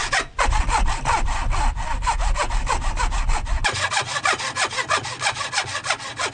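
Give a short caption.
Hand saw cutting across a hardwood table leg along a marked joint line, with quick back-and-forth strokes.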